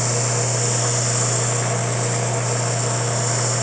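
Steady low electrical hum with a faint hiss over it.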